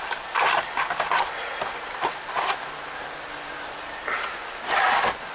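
A few light clicks and rustles of plastic as the butane soldering iron is handled and set back into its moulded plastic packaging tray.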